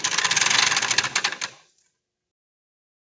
Sound effects > Other mechanisms, engines, machines
Pull Chain-04
Pull-chain on a loading door mechanism
loadingdoor, machinery